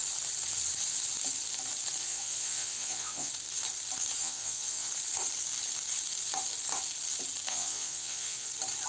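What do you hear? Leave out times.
Chopped banana blossom frying in oil over a low flame in an aluminium kadai: a steady sizzle, with a spatula stirring and scraping it against the pan now and then.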